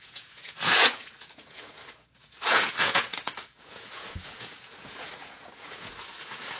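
Plastic wrapping around packed glass jars being torn open and crinkled by hand. There are two loud rips, one about half a second in and one about two and a half seconds in, followed by softer rustling.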